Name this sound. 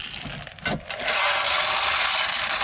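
feed pouring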